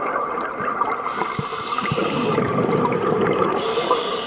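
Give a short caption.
Scuba diver breathing through a regulator underwater: a short hiss on each inhale.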